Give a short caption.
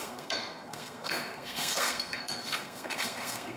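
Small metal clinks and taps, some with a short ring, as a linch pin and linch washer are fitted onto the axle end at the wooden cannon wheel's hub. The clinks come irregularly.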